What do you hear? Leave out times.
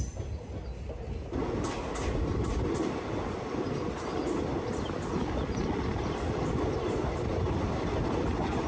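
Passenger coaches of an express train rolling on the rails as the train pulls out of a station, heard from the open coach doorway.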